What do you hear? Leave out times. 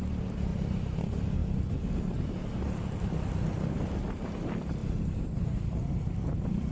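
Wind buffeting the microphone of a moving motorcycle, over the motorcycle's engine running steadily.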